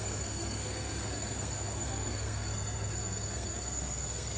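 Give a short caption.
WDG4 diesel-electric locomotive pulling a passenger train away, its engine running with a deep steady drone under a steady high whine.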